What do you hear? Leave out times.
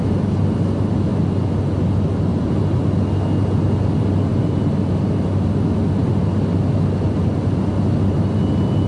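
Steady engine and airflow noise heard inside the cabin of an airplane in flight: a loud, even low hum with a faint high whine running under it.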